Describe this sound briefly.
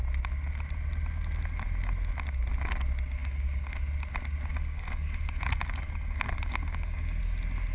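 Motorcycle riding at speed on a winding road: heavy wind rumble on the camera microphone, with the bike's engine running underneath.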